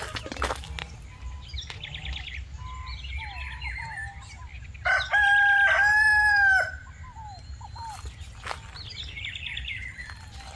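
A rooster crowing once, a loud crow of nearly two seconds starting about five seconds in, rising and falling in two parts. Fainter small-bird chirps come before and after it.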